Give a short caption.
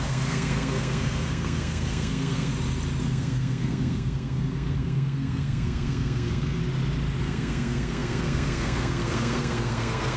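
Lawn mower engine running steadily at working speed.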